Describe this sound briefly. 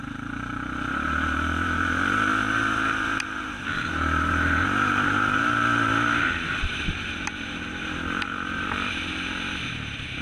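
ATV engine being ridden, revving up and easing off several times.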